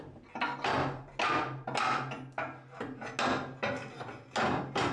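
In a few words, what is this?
hammer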